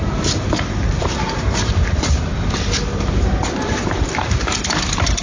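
Footsteps on tiled paving, a string of irregular light taps, over a steady low rumble.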